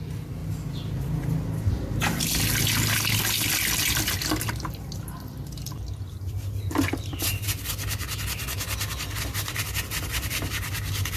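Brush scrubbing the plastic housing of a Makita angle grinder in a basin of soapy water, with water splashing. The loudest scrubbing and splashing comes between about one and a half and four and a half seconds in. From about halfway on it turns into quick, even brush strokes.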